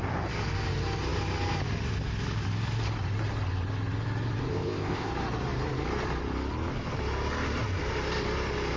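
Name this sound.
motorcycle engine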